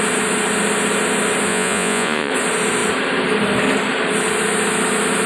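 Diesel engine of a Doosan 180WV wheeled excavator running steadily as the boom and bucket work, with a high hiss that cuts in and out several times.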